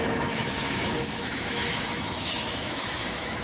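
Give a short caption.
Metronom double-deck passenger train running past on the tracks.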